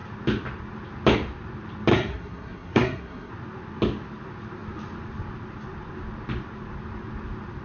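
Jump rope skipping: a run of sharp slaps as the rope and feet hit the floor, about one a second at first, then only once more in the second half, over steady background noise.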